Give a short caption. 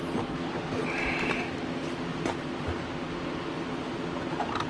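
Light clicks and knocks of a screwdriver and hands working an ATV tire and inner tube onto a metal rim.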